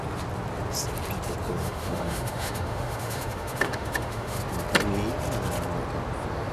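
Paintbrush rubbing and dabbing on a palette and a painted panel, with a few light clicks and taps about halfway through, over steady outdoor background noise.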